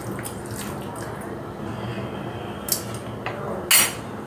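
Hand mixing masala-coated fish pieces in a bowl: soft, wet squishing with a few small clicks, and one sharp click about four seconds in.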